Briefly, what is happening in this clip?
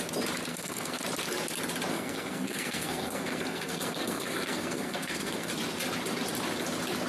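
Fast, continuous typing on a Logitech computer keyboard with round white keys: a faint, rapid run of key clicks.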